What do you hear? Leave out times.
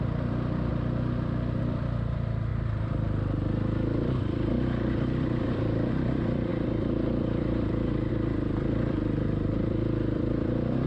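Motorcycle engine running under way on an off-road ride, likely the rider's own 690 enduro single. Its pitch rises and falls with the throttle.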